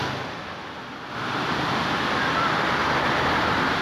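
Steady rushing of a wide, stony river, an even hiss with no pitch. It drops quieter for about a second near the start, then holds level. A short click comes right at the start.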